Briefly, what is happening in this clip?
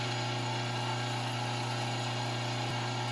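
Electric meat grinder motor running with a steady hum while it grinds a fried chicken sandwich, the ground mix coming out through the grinder plate.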